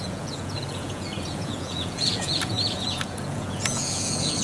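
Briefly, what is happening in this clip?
Small birds, Japanese white-eyes, calling in a blossoming cherry tree: a busy stream of thin, high chirps.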